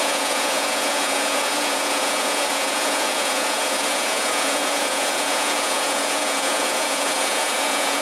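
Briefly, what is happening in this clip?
Steady blower-like hiss with a faint hum from a stainless TIG welding setup, running unchanged whether the arc is lit or not.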